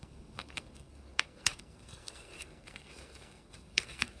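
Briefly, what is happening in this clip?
Irregular small clicks and scrapes of a flat screwdriver prying at a hose retaining clip on a power steering pump, with gloved hands handling the rubber hose; a few clicks are sharper than the rest.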